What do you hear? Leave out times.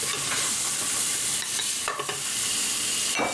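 Chopped onion sizzling in hot oil in a nonstick pot, stirred with a wooden spoon that scrapes and taps against the pot from time to time.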